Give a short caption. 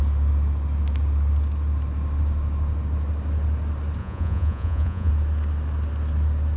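Wood fire crackling under cooking pots.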